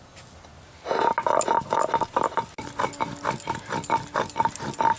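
Stone roller grinding whole cumin, fennel seeds and dried red chillies on a carved stone grinding slab (shil-nora), starting about a second in: rapid, rhythmic stone-on-stone scraping strokes.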